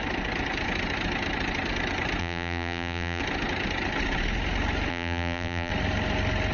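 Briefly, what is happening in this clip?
Fiat 480 tractor's three-cylinder diesel engine running steadily, with a wheat thresher coupled to it.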